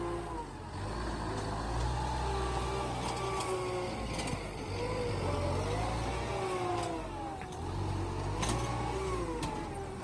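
Farm tractor's engine working as the tractor pushes and levels loose soil with a front blade. Its pitch rises and falls repeatedly with the throttle, and a few sharp clicks come through.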